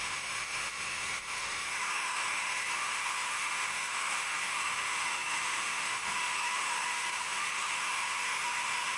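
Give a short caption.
Vertical band sawmill running as a teak log on its carriage is sawn: a steady, loud mechanical whir and hiss of the blade.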